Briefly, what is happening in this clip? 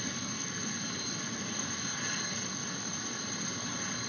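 Light turbine helicopter running on the ground with its rotors turning: a steady turbine whine over rotor noise.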